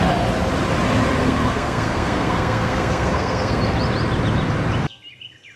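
City bus driving past and pulling away: steady engine and road noise, with birds chirping over it in the second half. The bus sound cuts off suddenly about four and a half seconds in, leaving only the chirping.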